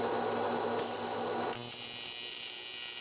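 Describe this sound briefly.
TIG welder's AC arc on aluminum buzzing steadily.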